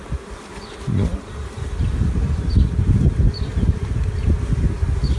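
Honey bees buzzing in and around an open hive, heard as a steady drone over a low, uneven rumble.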